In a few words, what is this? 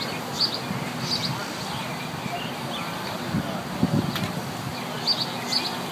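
bird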